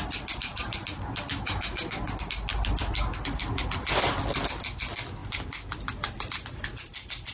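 Rapid crisp clicking, about six to eight clicks a second, from a small object worked between the fingertips close to the microphone.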